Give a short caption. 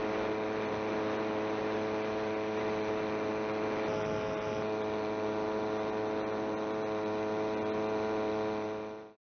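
A 49cc two-stroke pocket bike engine mounted on a bicycle, running at steady high revs.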